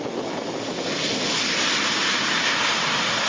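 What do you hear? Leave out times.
Boeing 737-400 freighter's CFM56 turbofan engines on the landing rollout.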